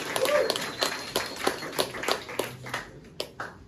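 Small audience clapping, the individual claps thinning out and dying away about three and a half seconds in.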